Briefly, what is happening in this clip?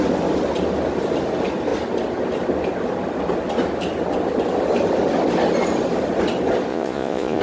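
Ride noise inside a Tatra T6B5 tram under way: a steady rumble of steel wheels on the rails, broken by irregular knocks and clacks from the track.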